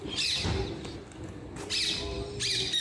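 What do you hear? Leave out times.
Parrots screeching: about half a dozen short, harsh calls, each falling in pitch, at irregular intervals.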